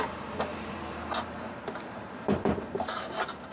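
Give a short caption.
A thin metal pick scraping and prying at the edge of a portable speaker's front grille, with a handful of sharp clicks and clacks as the grille's edge is worked loose.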